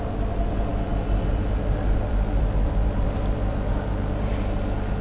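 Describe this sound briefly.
A steady low electrical-sounding hum.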